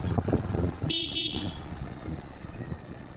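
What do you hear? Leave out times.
Bajaj Pulsar 150 motorcycle's single-cylinder engine running on the move.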